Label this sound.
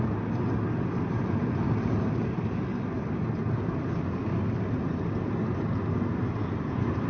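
car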